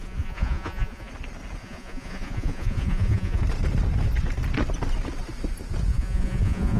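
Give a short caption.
Wind buffeting the microphone as a mountain bike rides down a trail.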